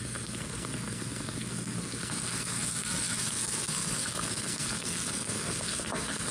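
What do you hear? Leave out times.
Beer-battered tilapia fillets frying in shallow hot oil in a skillet: a steady sizzle with scattered crackling pops.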